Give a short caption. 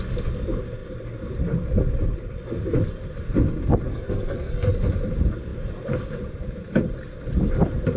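Gusty wind buffeting the microphone as a low, uneven rumble, with choppy water slapping against the hull of a small boat in short irregular knocks.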